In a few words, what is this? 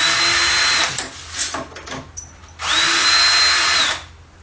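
cordless drill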